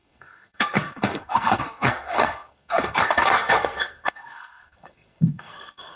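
Two bursts of quick, sharp clicks and taps, the second denser, from handling things at a desk, with a single low thump near the end.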